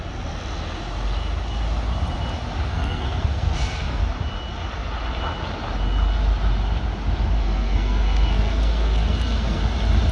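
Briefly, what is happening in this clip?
Mercedes-Benz tipper truck's diesel engine running with its tipping body raised, over a series of short high warning beeps.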